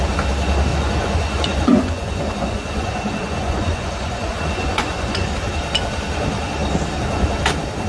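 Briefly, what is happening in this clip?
Scattered sharp clicks and a clank of a wrench working on the fitting of a new aluminium car AC filter drier.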